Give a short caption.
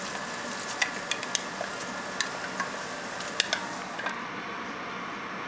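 Wooden spoon stirring a pot of soup as wild rice is poured in from a glass measuring cup, with scattered light clicks and scrapes.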